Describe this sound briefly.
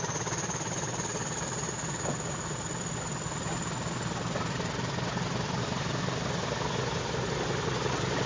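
English Electric Class 20 diesel locomotive 20087 pulling away from a station, heard from the train behind it.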